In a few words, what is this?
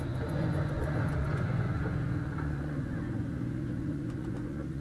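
UTV engine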